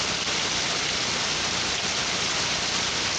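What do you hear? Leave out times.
Steady hiss of falling, splashing water, with scattered light ticks of drops.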